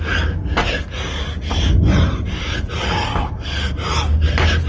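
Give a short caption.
A man breathing hard and fast, with rapid gasps and pants, out of breath from doing burpees without a break. A low rumble comes and goes underneath.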